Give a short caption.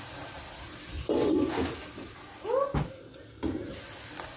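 Sliced onions sizzling in hot oil in a metal wok, stirred with a metal spatula that scrapes and clinks against the pan.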